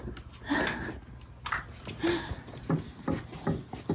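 Soft, irregular knocks and rustles from a domestic cat stepping about and settling on a wooden tray among baskets and containers. A couple of short, soft voice sounds come in between.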